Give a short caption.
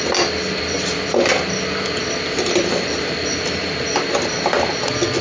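Scattered small clicks and light knocks of a cassette mechanism and wiring being handled and fitted into a Sony CK-11 CD radio cassette's plastic housing.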